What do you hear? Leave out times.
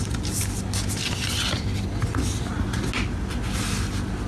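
Soft rustling and handling as a paper towel is spread out and a metal nail-stamping plate is laid on it.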